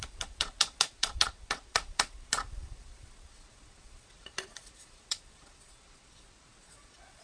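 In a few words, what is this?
jigsaw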